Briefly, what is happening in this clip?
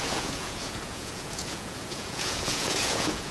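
Cotton wax-print fabric rustling and scrunching in repeated short bursts as elastic is pushed through the skirt's waistband channel, gathering the fabric.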